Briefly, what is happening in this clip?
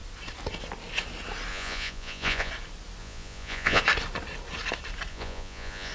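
Small balsa wood pieces rubbed by hand on a strip of sandpaper: faint scratchy rasping in several short spells of strokes, with a few light clicks.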